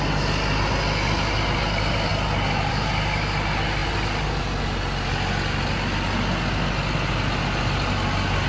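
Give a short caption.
Diesel engine of a truck loaded with acacia logs running steadily as it drives on a dirt track.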